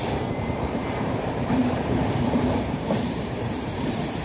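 Passenger train running at speed, heard from inside the coach: a loud, steady rumble of wheels on the track with rattling clatter.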